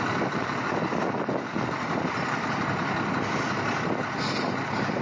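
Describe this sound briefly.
Semi tractor's diesel engine running steadily at low speed while the tractor-trailer reverses slowly.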